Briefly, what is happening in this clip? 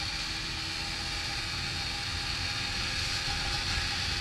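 Carburetted motorcycle engine running at road speed, with wind rushing over the microphone.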